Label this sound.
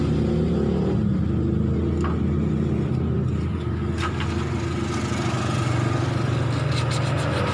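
vehicle engine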